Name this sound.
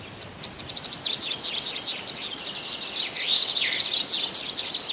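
songbird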